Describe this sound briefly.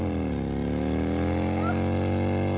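V-twin engine of a touring bagger motorcycle revved hard in a burnout, spinning the rear tyre.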